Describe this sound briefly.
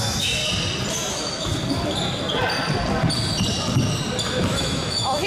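Live basketball play in a large echoing gym: a basketball bouncing on the hardwood court, many short high-pitched sneaker squeaks, and indistinct shouts from players and onlookers.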